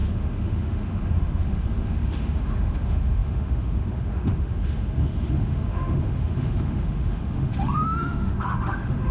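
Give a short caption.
Steady low rumble of a moving intercity bus heard from inside the cabin: engine and road noise in slow traffic.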